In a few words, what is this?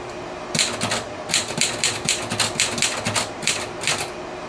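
typewriter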